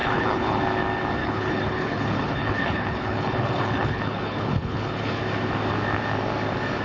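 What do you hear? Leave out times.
Steady engine drone at an even level, with a few faint steady tones running through it.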